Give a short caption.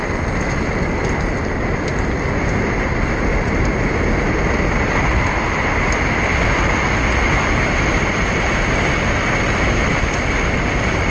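Steady road noise of a moving car heard from inside the cabin: tyre and engine rumble with a thin high whine.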